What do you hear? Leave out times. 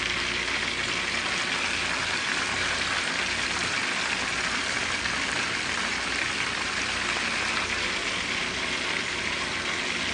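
Chicken wings deep-frying in hot oil in a mesh fry basket: a steady sizzle.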